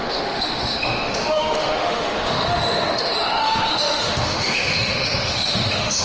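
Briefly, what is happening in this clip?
Live gym sound of a basketball game: a basketball bouncing on the court as players dribble, many short high squeaks of sneakers on the floor, and players' voices calling out.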